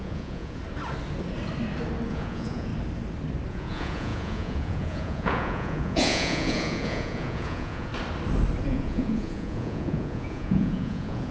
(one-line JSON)
{"title": "basilica, Novigrad, Croatia - murmur of people, prayers", "date": "2013-07-14 10:55:00", "description": "sonic scape while people gather, wooden benches, coughs, snuffle ...", "latitude": "45.32", "longitude": "13.56", "altitude": "3", "timezone": "Europe/Zagreb"}